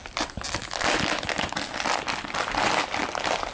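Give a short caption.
Foil-lined Cheetos Poppers snack bag crinkling steadily as it is handled.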